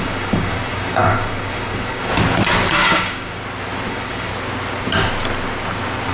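A string of sharp metallic clanks and clicks from hand tools and a steel bench vise as a heavy battery cable is worked on. Two louder clanks, about a second and a half and two and a half seconds in, ring briefly. A steady low hum runs underneath.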